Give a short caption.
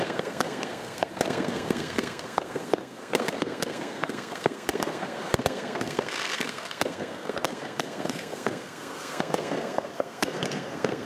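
Consumer fireworks in a crackling finale: batteries fire red comets and fountains spray crackling sparks. The result is an unbroken, dense mass of sharp crackles and pops.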